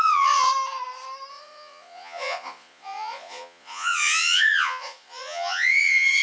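Infant whining and fussing: a string of drawn-out, high-pitched cries that rise and fall in pitch, with a few short squeaks between them and one long held cry near the end.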